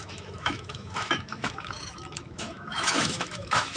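Loose metal motorcycle spare parts clinking and knocking as they are shifted about by hand: a handful of separate clinks, the sharpest near the end.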